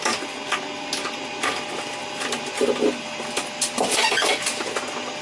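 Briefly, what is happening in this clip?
Hard plastic clicks, knocks and rattles as the front panel and grille of a ceiling cassette air conditioner are unclipped and handled.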